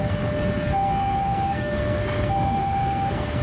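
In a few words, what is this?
crossing alarm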